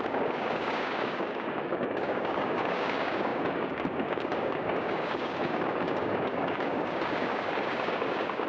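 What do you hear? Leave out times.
Many fireworks rockets and firecrackers going off at once, their bangs and crackle merging into a steady, dense din.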